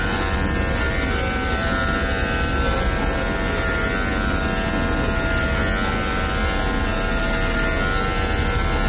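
Corded electric hair clippers buzzing steadily as they cut a man's hair, stopping right at the end.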